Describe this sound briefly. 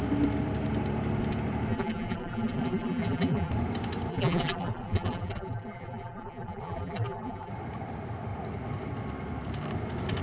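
2007 MCI D4500CL coach's Caterpillar C13 diesel engine running under way, heard from inside the cabin.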